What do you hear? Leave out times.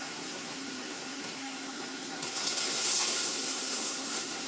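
Centrifugal finishing machine running with a steady hum.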